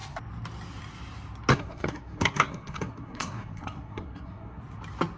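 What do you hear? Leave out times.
Dishes and utensils handled in a kitchen.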